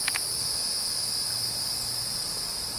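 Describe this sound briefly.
Insects chirring steadily in a high, even drone.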